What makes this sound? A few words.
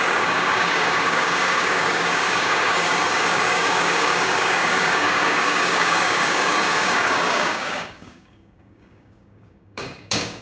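hammer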